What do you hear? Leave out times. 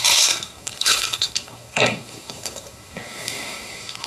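Close-miked chewing of crusty baked pasta: crunches and wet mouth smacks at irregular intervals. A short loud vocal sound opens it.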